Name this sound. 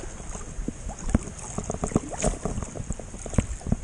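water lapping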